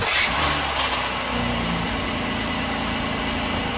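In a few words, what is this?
car engine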